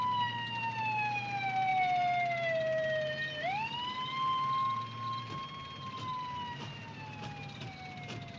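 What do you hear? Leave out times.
Police car siren wailing.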